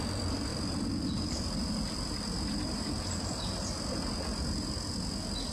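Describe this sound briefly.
Steady, high-pitched insect drone in the background, with a few faint, short chirps scattered over it.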